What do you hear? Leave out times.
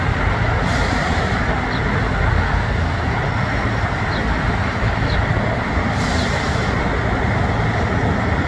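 Steady low rumble of truck engines and traffic, with a few short hisses.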